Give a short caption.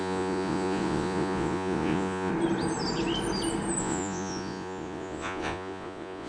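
Small birds chirping and calling off and on over a steady low hum.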